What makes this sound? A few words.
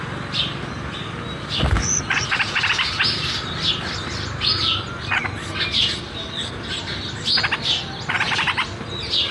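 bulbul chick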